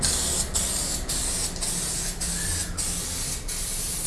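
Aerosol can of Diton Premium 9128 2K clear coat hissing in about seven short bursts of half a second each, as the second coat of clear is sprayed on in passes.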